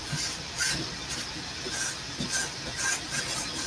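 Paintbrush stroking paint onto a wooden stool: a few faint, short brushing scratches with near silence between them.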